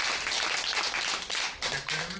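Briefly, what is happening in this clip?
Audience applauding in a room.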